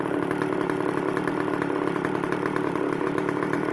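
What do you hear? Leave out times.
McCulloch cut-off saw's two-stroke engine idling steadily.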